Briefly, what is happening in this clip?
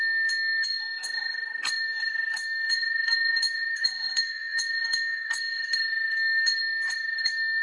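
Small rusty cast-iron wall bell rung by its pull rope.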